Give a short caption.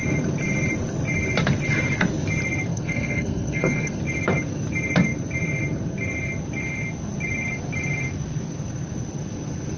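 Chicken curry sizzling and bubbling in a metal karahi as a ladle stirs it, with scattered knocks and scrapes of the ladle against the pan.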